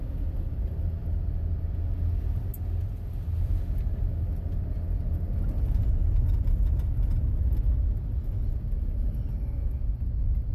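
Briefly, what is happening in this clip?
Steady low engine and tyre rumble heard from inside the cab of a four-wheel-drive vehicle driving along a muddy dirt road.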